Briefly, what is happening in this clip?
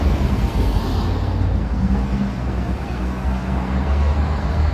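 Road traffic on a town street: several cars pass one after another over a steady engine rumble.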